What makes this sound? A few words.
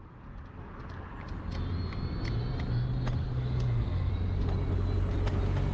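horn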